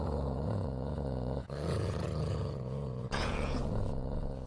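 A large dog growling low and menacingly, in three long growls.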